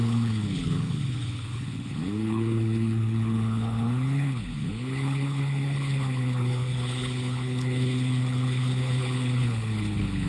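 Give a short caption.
Yamaha Wave Blaster 701 jet ski's two-stroke twin engine running under way.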